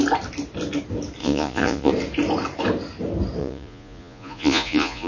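Used cooking oil glugging faintly as it is poured slowly from a plastic bottle into a bucket of lye solution, in quick even glugs. The glugging dies away a little past the middle and picks up again near the end.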